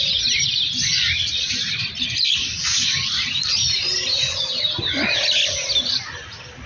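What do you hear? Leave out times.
Many small birds chirping and chattering at once in a dense, continuous chorus.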